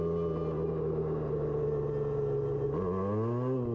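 Husqvarna motorcycle engine running at a steady speed while riding, then revving up about three seconds in as the bike accelerates, easing off slightly near the end.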